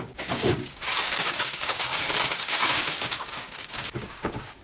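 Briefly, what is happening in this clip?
Close-up handling of plastic bottles and packaging: crinkling and rustling plastic with sharp clicks and knocks of plastic bottles and snap caps, and bubble wrap rustling in a cardboard box.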